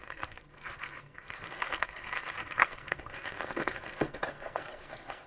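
Plastic mailer bag crinkling and rustling as it is held down and cut open with scissors, with a few sharp snips and clicks, the loudest about two and a half seconds in.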